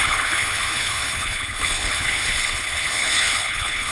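Wind rushing over an action camera's microphone while a snowboard slides down a groomed slope, a continuous hiss of the board over snow with low buffeting underneath.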